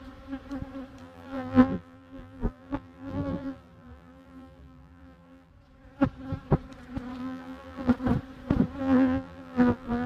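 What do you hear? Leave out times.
Honeybees buzzing at an open hive: a steady hum from the colony, broken by many short sharp knocks and bumps close to the microphone, which are the loudest sounds.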